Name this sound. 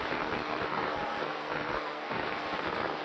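RC glider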